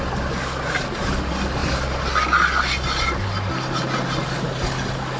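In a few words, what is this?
stream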